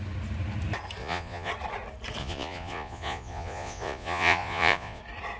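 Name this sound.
dog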